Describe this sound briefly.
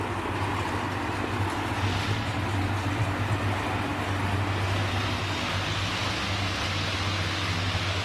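Farmall MTA tractor's four-cylinder engine running steadily under heavy load while pulling a weight-transfer sled, a deep continuous drone with shifting higher tones over it.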